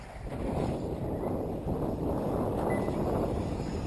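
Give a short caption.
Wind buffeting the microphone over the outdoor sound of 1/8-scale electric RC buggies racing on a dirt track.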